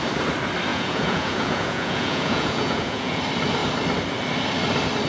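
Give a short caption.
Train passing close by on the coastal line.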